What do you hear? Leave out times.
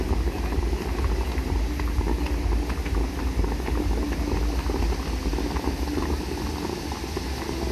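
Bellagio fountain water jets spraying and splashing in a steady rush over a low rumble.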